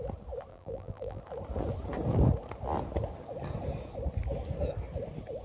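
Skis running through powder snow heard on a body-worn camera, with wind on the microphone and a faint short squeak repeating about three times a second.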